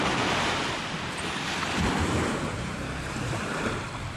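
Small waves breaking and washing up a sandy beach on a calm sea, with wind buffeting the microphone.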